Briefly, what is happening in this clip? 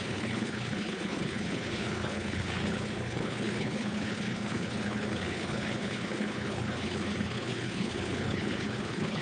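Avro Lancaster's Rolls-Royce Merlin V12 piston engines running on the ground after start-up, propellers turning, a loud, steady deep drone.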